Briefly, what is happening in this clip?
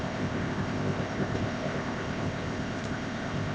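Steady stir-fry cooking noise.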